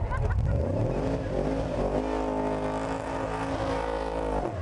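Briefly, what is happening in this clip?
Trophy truck's engine revving hard, its pitch climbing and falling again and again as the truck slides through tight turns.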